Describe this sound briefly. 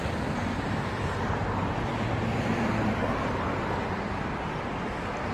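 Steady road traffic noise.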